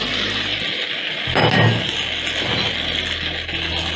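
Sauce sizzling steadily in a non-stick frying pan as fried potato slices are tipped in from a bowl, with one sharp clink about one and a half seconds in.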